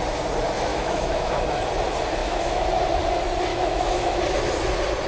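SEPTA Market-Frankford Line el train running, heard from inside the car: a steady rumble of wheels on rail with a constant hum.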